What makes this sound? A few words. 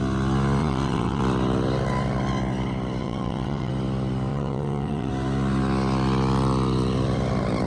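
motorcycle engine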